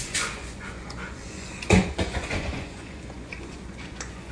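A dog panting rapidly for about a second and a half, then a single sharp knock a little over one and a half seconds in, followed by a few faint clicks.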